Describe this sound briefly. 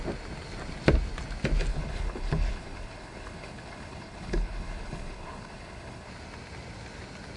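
Folding knife carving a roast beer-can chicken on a wooden cutting board.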